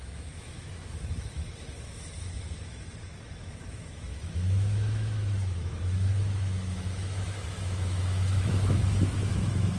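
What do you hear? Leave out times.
Pickup truck engine pushing snow with a Boss V-plow, a low rumble that grows louder and works harder during two stretches.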